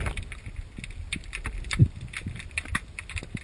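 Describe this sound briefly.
Water sounds heard through an underwater camera.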